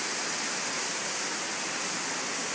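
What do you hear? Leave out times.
Rushing whitewater of a rocky creek tumbling over boulders.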